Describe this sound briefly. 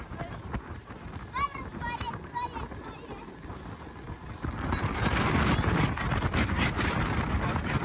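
Wind buffeting the microphone over the rush of a rigid inflatable boat running fast across open water under a 60 hp outboard, with children's shouts.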